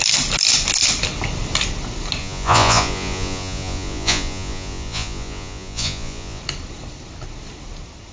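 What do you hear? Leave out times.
Hand ratchet driving a Torx bit on an extension, clicking in short, irregular bursts as it backs out the Torx screws on a Harley-Davidson Twin Cam 88 cam support plate.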